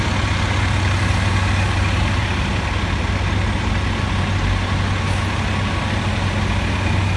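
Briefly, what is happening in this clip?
Heavy diesel engines of a street-milling crew running steadily: a dump truck close by.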